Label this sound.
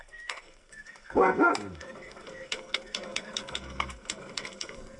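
dog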